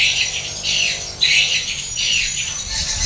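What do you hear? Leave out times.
Swiftlets twittering.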